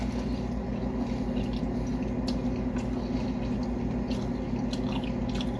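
A person biting into and chewing a soft, saucy burger up close: wet squishing mouth sounds and scattered small clicks over a steady low hum.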